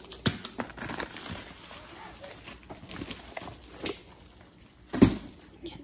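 Cardboard box and paper packaging rustling and crinkling as a diamond painting kit is unpacked by hand, with scattered light scrapes and clicks. Near the end comes one brief thump as the rolled canvas is set down on the carpet.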